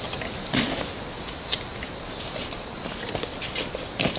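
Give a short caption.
Insects keep up a steady, high-pitched drone, with a dozen or so short, sharp clicks and knocks scattered through it as gear is handled.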